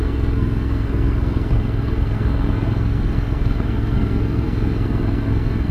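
Triumph Scrambler's air-cooled parallel-twin engine running steadily under light load, cruising at a constant speed of about 30 mph, with no rise or fall in pitch.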